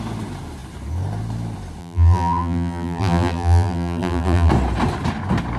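Kawasaki Mule utility vehicle's engine revving up three times as it pulls under load, towing a corrugated metal panel on a rope. From about halfway, the dragged sheet metal clatters and scrapes over the ground.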